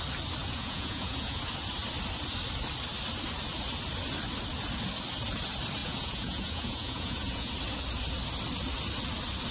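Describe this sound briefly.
Steady outdoor background hiss with no clear single source.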